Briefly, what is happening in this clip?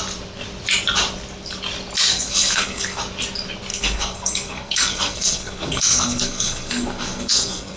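Close-up eating sounds: wet chewing and lip smacks, with fingers squishing rice and chicken curry on a steel plate, heard as many short irregular smacks and clicks.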